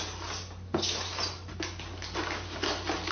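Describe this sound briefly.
Rustling and crackling of packing material and cardboard as a potted plant is unpacked by hand from a shipping box: irregular small crinkles and clicks.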